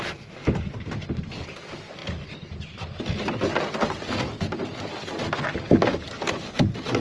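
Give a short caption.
Handling noise from tightening a Pelican kayak's seat straps: nylon webbing rustles as it is pulled through plastic buckles, and the seat back is pushed down into the plastic cockpit, with scattered clicks and knocks.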